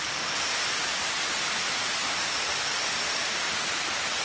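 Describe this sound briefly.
Steady, even background hiss of the forest, with a faint thin high tone held steady through it.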